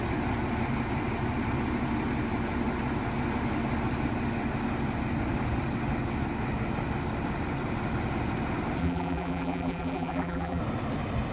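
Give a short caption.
Drill rig truck's diesel engine running steadily, powering the hydraulics as the auger mast is raised.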